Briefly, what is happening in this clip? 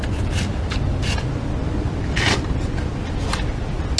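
Small objects being handled on a workbench: a few scattered light clicks and rustles at irregular intervals over a faint steady background.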